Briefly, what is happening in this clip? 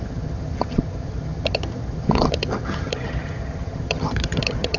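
Laptop keyboard typing: faint, irregular key clicks.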